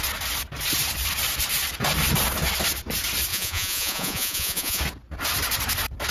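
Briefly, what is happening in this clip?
A dried spackle coat over a wall patch being hand-sanded with a sanding pad: quick back-and-forth rasping strokes in runs, broken by brief pauses.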